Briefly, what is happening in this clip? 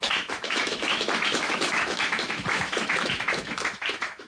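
Small audience applauding with many hands clapping at once.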